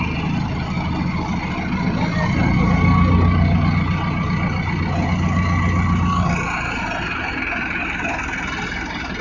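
KS Harvester 513 combine harvester's diesel engine running steadily while it tows another combine. Its low hum grows heavier about one and a half seconds in and eases off again around six and a half seconds in.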